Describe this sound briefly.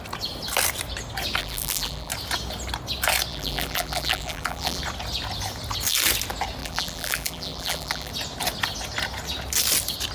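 Giant panda biting and chewing a bamboo shoot: irregular crunching and cracking of the fibrous shoot, with some snaps much louder than the rest.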